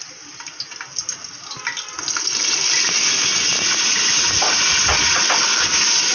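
Whole spices (bay leaves, cinnamon, cardamom, cloves) dropped into hot cooking oil in a pot: scattered crackles and pops at first, then a loud, steady sizzle from about two seconds in as the oil fries them.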